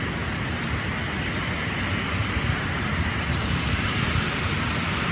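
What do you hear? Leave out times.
Steady low rumble of distant road traffic, with small birds chirping briefly now and then above it.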